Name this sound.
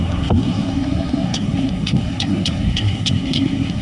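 frying pan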